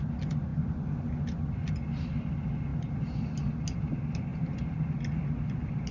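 Scattered faint clicks and ticks from fingers handling the plastic body and circuit board of a DJI Spark drone, over a steady low background hum.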